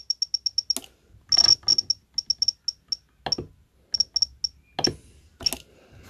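Jeti DS-24 radio control transmitter giving short high key beeps in quick runs, about eight a second at first and then in smaller groups, as the cursor is stepped across its on-screen keyboard. Soft button clicks fall between the runs.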